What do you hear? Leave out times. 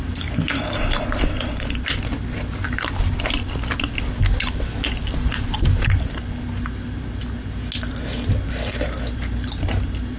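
Close-miked chewing of spicy tteokbokki (chewy rice cakes in sauce).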